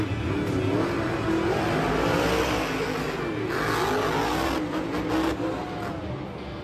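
Dragon monster truck's engine revving hard, its pitch rising and falling over and over as the truck drives on the arena dirt.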